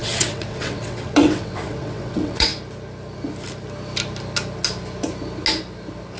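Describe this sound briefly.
A socket ratchet working the connecting-rod cap bolts on a bare engine block, clicking in short runs, with sharp clinks and knocks of metal parts as rod caps and pistons come off. A faint steady hum sits underneath.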